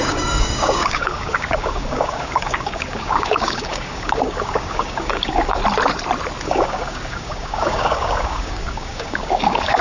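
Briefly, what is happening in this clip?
Kayak paddle strokes.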